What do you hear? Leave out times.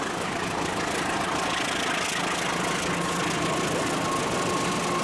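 Diesel locomotive hauling a train of covered freight wagons, approaching and passing.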